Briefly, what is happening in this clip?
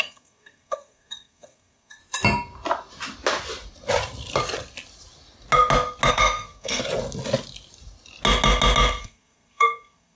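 Metal wire whisk clinking against a glass mixing bowl, the glass ringing on each strike, in three quick runs of strikes with softer stirring and scraping of the batter between them.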